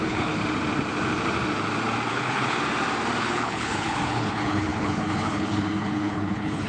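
1969 Ford Mustang Fastback's engine running steadily as the car drives past.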